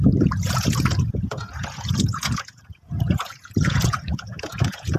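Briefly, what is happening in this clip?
Water sloshing and trickling around a small wooden boat as a wet fishing longline is hauled up by hand, with uneven gusts of wind on the microphone.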